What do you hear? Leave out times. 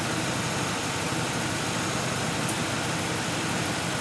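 Ford F-150 engine idling steadily with its air conditioning running: a constant low rumble with an even hiss over it.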